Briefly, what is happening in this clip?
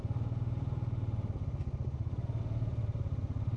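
ATV engine running at a steady pitch as it is ridden, loud and close.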